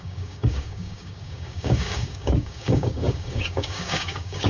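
A thin plastic bag rustling and crinkling while a coiled airbrush air hose with a moisture-trap fitting is pulled out of it, in irregular handling noises that grow louder near the end.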